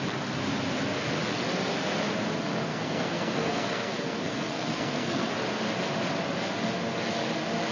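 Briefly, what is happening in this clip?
Many demolition-derby compact cars' engines running and revving at once, a loud, continuous din whose pitch keeps rising and falling as the drivers rev.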